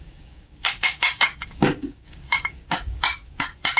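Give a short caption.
Wooden toy fruit halves joined by velcro pads being pulled apart and pressed together, giving rasping rips several times. Between the rips come sharp clicks and taps of the wooden pieces and toy knife on a wooden board.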